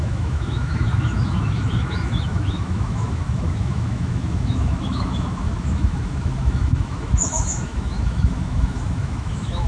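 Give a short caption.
Small birds chirping and twittering in scattered short notes.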